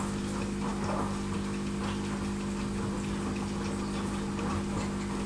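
Steady electrical hum from aquarium equipment such as an air pump or filter, with faint short irregular sounds over it.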